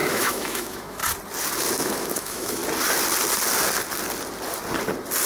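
Footsteps and rustling through low shrubs and loose stones while scrambling down a steep slope, with a sharp knock about a second in.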